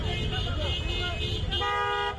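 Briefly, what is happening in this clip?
Dense crowd chatter and shouting.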